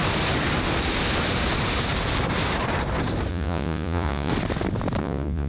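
Wind buffeting the microphone of a camera on a moving vehicle: a loud, steady low rumble with hiss. The hiss thins out about five seconds in, leaving the rumble and some crackles.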